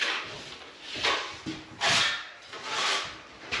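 Plastering trowel scraping wet plaster along a taped plasterboard joint in repeated strokes, about one a second, as the tapes are filled out.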